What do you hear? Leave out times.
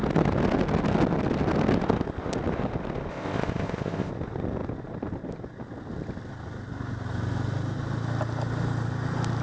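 Snowmobile engine and track running at speed over snow, with wind rushing over the microphone.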